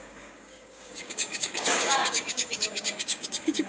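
Scratching and rubbing close to a phone's microphone as the phone is handled: a rapid run of small clicks from about a second in. A short vocal sound comes near the end.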